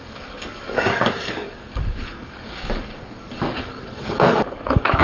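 Scattered handling noises: light knocks and rustles, with a louder cluster of knocks near the end.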